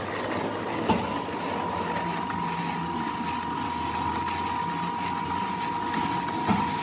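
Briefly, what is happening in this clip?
Gear hobbing machine running, its hob turning in the teeth of a large cast spur gear.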